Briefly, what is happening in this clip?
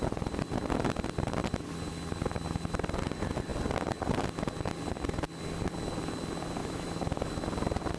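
Cabin noise of a Piper Cherokee in flight: the single piston engine and propeller running steadily, with wind buffeting the microphone.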